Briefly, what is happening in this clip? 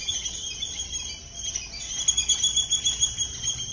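A continuous outdoor chorus of high chirping from small birds and insects, rapidly pulsing and running without a break.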